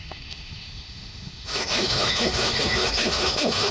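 Hand saw cutting through a log in quick, steady back-and-forth strokes, starting about one and a half seconds in.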